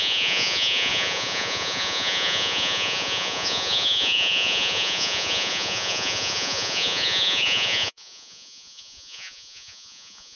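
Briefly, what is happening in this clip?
Birds calling in short gliding notes over a steady noisy outdoor background.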